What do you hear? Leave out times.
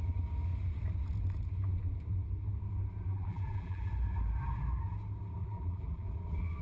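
Interior sound of a BMW E46 330i's 3.0-litre straight-six under hard driving, its revs rising and falling through the gears, under a constant heavy low rumble of road and wind noise in the cabin.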